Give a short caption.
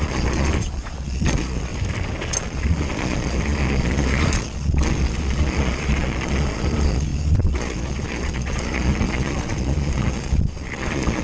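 Mountain bike descending a gravel trail at speed: wind buffeting the camera microphone over tyres crunching on loose stones, with sharp knocks now and then as the bike hits bumps.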